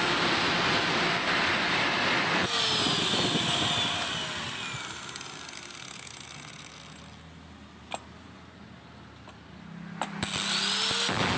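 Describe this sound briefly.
Electric angle grinder and drill running together while the grinder disc cuts an engine valve's stem tip as the valve spins in the drill chuck.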